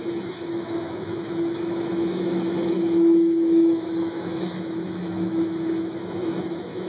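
Freight train of covered hopper cars rolling past at close range, with the rumble of the wheels on the rails and a steady tone running over it that swells loudest about two and a half to three and a half seconds in.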